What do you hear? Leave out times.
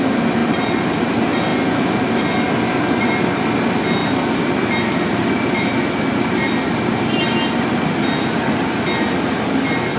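Amtrak stainless-steel passenger coaches rolling past close by at speed: a steady rush of steel wheels on the rails.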